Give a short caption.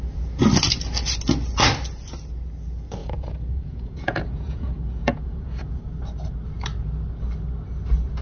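Plastic protein shaker cup and its lid being handled on a hard countertop.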